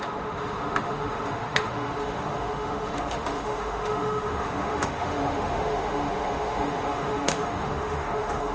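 Steady hum of running workbench equipment, with several tones held together. A few sharp light clicks of tools being handled sit over it, the loudest just at the start.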